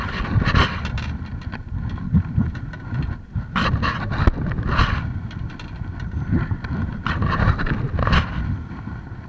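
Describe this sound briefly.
Choppy waves slapping against the hull of a small boat, with wind buffeting the microphone and a few sharp knocks against the hull.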